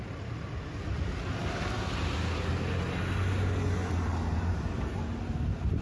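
An ambulance drives past close by: its engine hum and tyre noise build to their loudest about two and a half to three and a half seconds in, then ease off.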